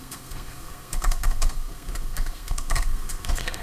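Computer keyboard keys clicking lightly in short runs of keystrokes as a short passphrase is typed in.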